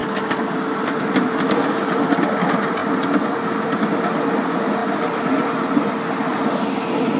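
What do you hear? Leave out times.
Ride-on 7¼-inch gauge model SD40-2 diesel locomotive running along the track, heard from on board: a steady mechanical drone with a constant whine.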